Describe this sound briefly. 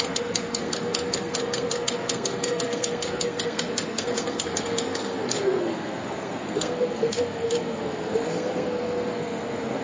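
Small plastic toy car pushed along a hard floor by hand, giving a steady whine with rapid ticking over a rolling rasp. The whine comes in three stretches and drops in pitch as each dies away.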